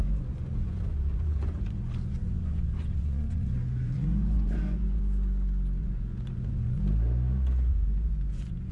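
Jeep Wrangler TJ's engine running at low revs as it crawls over a rough forest dirt track, heard from inside the cabin. Its pitch rises and falls several times with the throttle, and a few short knocks come through over the bumps.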